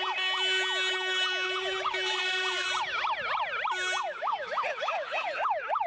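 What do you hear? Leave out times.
Handheld megaphone's built-in siren sounding loudly.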